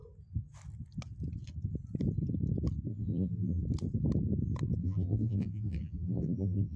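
Beagle chewing and gnawing a piece of raw chicken breast on the bone: wet, smacking chewing with sharp crunches of bone every second or so.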